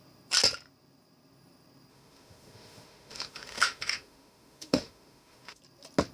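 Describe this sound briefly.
Small plastic supplement bottles being flipped: each one knocks and clatters as it lands on another bottle or on a hardcover book, or topples over. The knocks are separate and sharp, about ten of them, some in quick pairs. These are repeated attempts to land one bottle upright on top of another.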